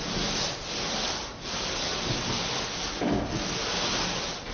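Repeated rubbing strokes of a hand tool over drywall, each stroke a hiss lasting about a second with short breaks between, and a light knock about three seconds in.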